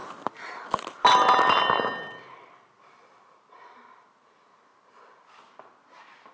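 A hand-held camera being grabbed and knocked about: a run of knocks and clatters, one of them about 1.1 s in ringing briefly like a bell. It then lies still, with only faint scattered small sounds.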